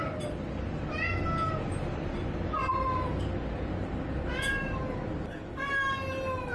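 A domestic cat meowing over and over for wet food: about seven drawn-out meows, each falling in pitch, one to two seconds apart.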